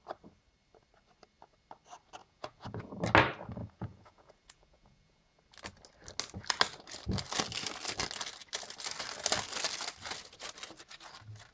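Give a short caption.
A small cardboard box being torn open by hand and the plastic packaging inside crinkled, in irregular rustles with scattered sharp clicks and knocks.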